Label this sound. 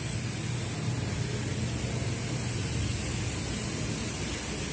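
air hiss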